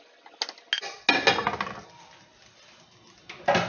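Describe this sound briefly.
Metal spoon scraping and clinking against an aluminium pressure cooker as chicken hearts and onions are spooned out into a glass bowl: a string of sharp clinks.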